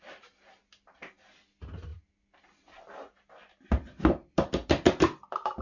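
Soft rustling and scraping as flour is scattered over a plastic chopping board. Then an upturned plastic food-processor bowl is knocked down on the board in a rapid run of sharp knocks to shake the pastry dough out.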